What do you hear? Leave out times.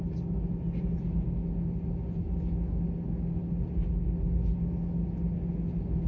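Airbus A320 jet engines running at low taxi power, heard inside the cabin over the wing: a steady low rumble with a droning hum that holds one pitch, and a few faint clicks and rattles from the cabin.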